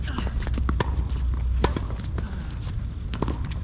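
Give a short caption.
Tennis balls being struck by racquets and bouncing on a hard court during doubles rallies.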